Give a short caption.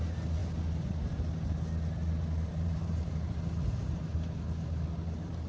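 Kubota DC-70 rice combine harvester running steadily while cutting rice, its diesel engine and threshing machinery making an even, low hum.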